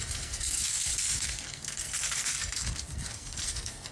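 Coarse seasoning shaken from a shaker jar, the granules rattling in the jar and hissing and pattering onto a meat roast and aluminium foil, loudest about a second in, over a low steady rumble.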